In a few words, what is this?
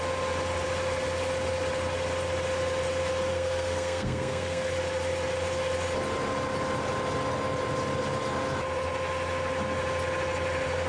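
machine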